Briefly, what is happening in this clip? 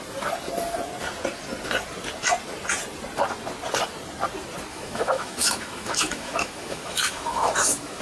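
Close chewing and wet mouth sounds of a person eating soft fried luchi bread and mutton curry, with irregular short clicks and smacks.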